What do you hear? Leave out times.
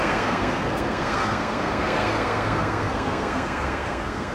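Road traffic passing along a street.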